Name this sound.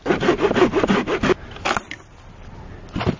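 hand saw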